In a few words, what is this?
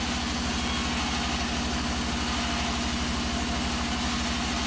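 band saw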